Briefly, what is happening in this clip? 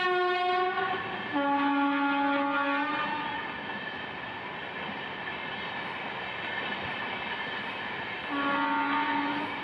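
An Indian Railways WAP-4 electric locomotive hauling an LHB coach rake passes through at speed, its wheels clattering over the rails. Locomotive horn blasts sound over the train noise.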